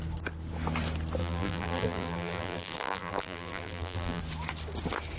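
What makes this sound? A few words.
footsteps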